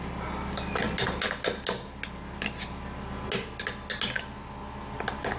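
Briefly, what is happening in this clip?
Metal spoon clinking against a small glass bowl while stirring a thick potato paste.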